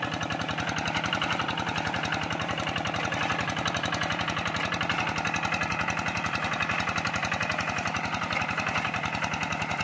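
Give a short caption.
Two-wheel walking tractor's single-cylinder diesel engine running steadily under load, a fast even beat of firing strokes, as it ploughs a muddy rice paddy on iron cage wheels.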